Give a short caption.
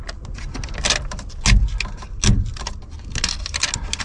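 Window tint film crackling and crinkling as it is picked at and peeled off the topper's sliding side window, with a few louder knocks of hands and window against the frame.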